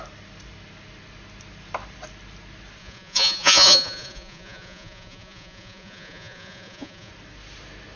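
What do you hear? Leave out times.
A kitchen knife cutting through a rolled puff pastry log and knocking on the worktop.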